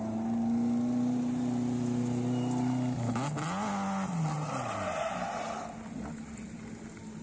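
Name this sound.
car engine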